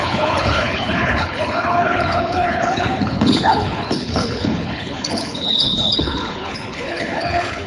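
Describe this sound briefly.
A basketball being dribbled on a hardwood gym floor during a game.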